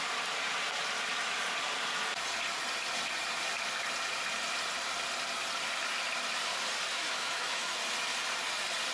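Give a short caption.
Chicken pieces deep-frying in a large wok of hot oil.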